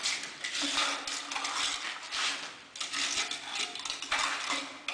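Hand trowel scraping over the rim of a metal compacting-factor test cylinder in a series of short, repeated strokes, grating and clinking as it levels off and trims the excess fresh concrete.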